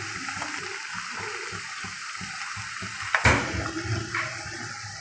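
Hot oil sizzling steadily as breadcrumb-coated potato cheese rolls shallow-fry in a pan, with one short knock about three and a half seconds in.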